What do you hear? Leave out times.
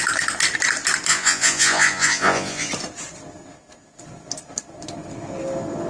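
Metal fork beating raw eggs on a china plate.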